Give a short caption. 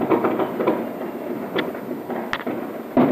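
Fireworks going off outside, heard from indoors: a continuous patter of muffled bangs and crackles.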